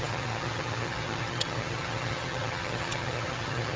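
Steady low mechanical hum, with two faint clicks about a second and a half apart.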